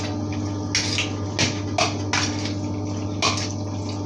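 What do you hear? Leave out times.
A spoon clinking and scraping against a glass mixing bowl while stirring raw chicken pieces with dry seasoning.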